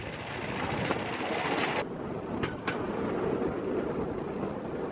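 Bamboo train (norry) running along the rails: a steady clattering rumble of its engine and wheels on the track, with two sharp clicks a little past halfway.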